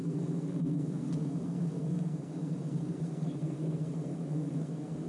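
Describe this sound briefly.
Steady hum of a boat motor running, low and even throughout.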